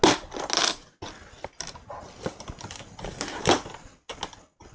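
Plastic LEGO bricks clicking and rattling as they are handled and pressed onto a model: a run of sharp clicks, the loudest just after the start, again just under a second in and about three and a half seconds in.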